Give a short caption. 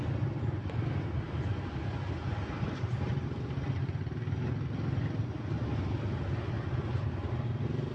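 Motorbike and truck engines idling in packed, crawling traffic: a steady, loud, low engine drone.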